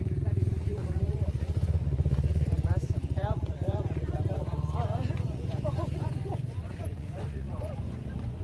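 A small engine running with a steady low throb, swelling about two seconds in and easing later, under people talking and calling out. A short high squeak comes near the end.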